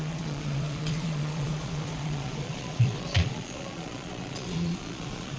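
Kitchen work with steel utensils: a steady low hum, a few light clinks, and two dull thumps in quick succession about two and a half seconds in, after which the hum fades.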